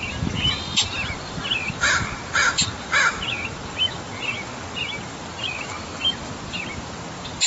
Jericho Park, Vancouver, BC, Canada - Jericho Park : the birds, the frogs and the jogger.